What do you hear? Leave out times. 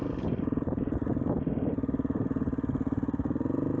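SWM RS500R enduro motorcycle's single-cylinder four-stroke engine running under way, its pitch rising and falling again and again as the throttle is opened and eased off.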